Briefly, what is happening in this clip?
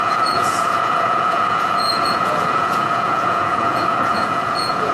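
Melbourne tram in motion, heard from inside the car: a steady high whine over the rumble of steel wheels on the rails.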